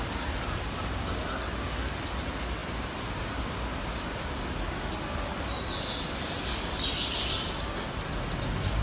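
Birds chirping outdoors: quick, high-pitched chirps in clusters, with a brief lull about five and a half seconds in, over a low steady background rumble.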